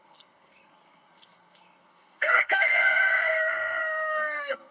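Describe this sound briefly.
Rooster crowing.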